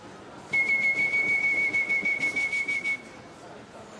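A single high whistled note, held steady with a slight flutter for about two and a half seconds, starting just under a second in.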